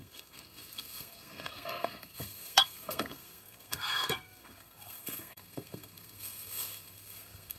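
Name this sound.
chicken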